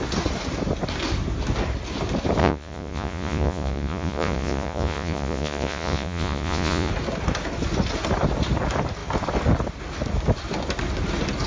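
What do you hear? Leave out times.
Steady rush of wind and spraying water at sea aboard a pole-and-line fishing boat, with wind buffeting the microphone; the water hiss comes from the sprays jetting along the hull. The noise dips briefly a few times.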